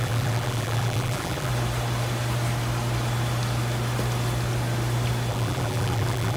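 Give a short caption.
Steady low electric-motor hum under an even rushing hiss, the greenhouse's machinery running without change, with a faint high-pitched whine through much of it.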